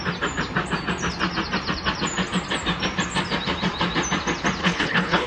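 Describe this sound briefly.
Ex-GWR 57xx pannier tank steam locomotive working a passenger train, its exhaust beating in rapid, even chuffs that grow louder as it approaches.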